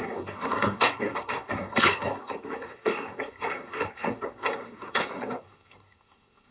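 Whirlpool FSCR90425 front-loading washing machine running a wash cycle: a steady motor hum under irregular sloshing and soft thuds of laundry tumbling in water, with a sharp clack about two seconds in as the detergent drawer is pulled open. The hum and tumbling stop about five and a half seconds in as the drum comes to rest.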